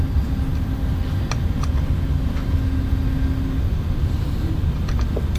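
A few scattered light clicks of a small Allen key turning an M2 screw against a metal limit-switch bracket, over a steady low background hum. A faint steady tone in the hum stops about three and a half seconds in.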